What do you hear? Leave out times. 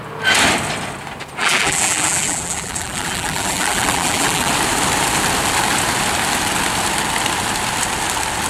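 Close to 2000 young racing pigeons released at once.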